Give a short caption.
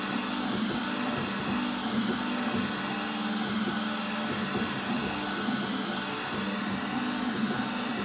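FDM 3D printer printing: its stepper motors whine in tones that step and shift in pitch as the print head moves back and forth laying infill, over a steady fan whir.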